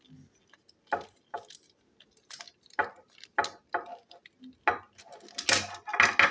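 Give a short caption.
Small plastic and metal toy-train parts being handled: a toy fuel tanker wagon's wheel axle and plastic chassis clicking and knocking, with several short bursts of rattling.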